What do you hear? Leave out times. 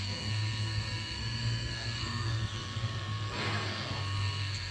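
Sonar HP-300 rechargeable electric nose hair trimmer running with a steady buzz while trimming nose hair.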